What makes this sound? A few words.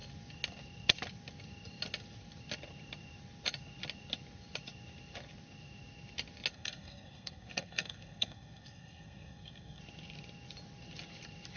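thunderstorm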